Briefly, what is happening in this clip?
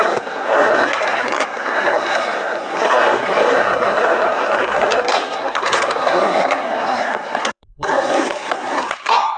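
Skateboard wheels rolling over concrete, with sharp clacks of the board hitting the ground and landing. The sound breaks off abruptly a few times where the takes are cut together.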